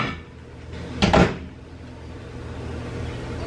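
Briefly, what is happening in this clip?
Kitchen knocks and clatter from cupboard doors and dishes being handled.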